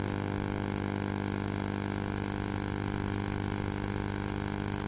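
Helicopter in flight: a steady, even hum of engine and rotor that does not change.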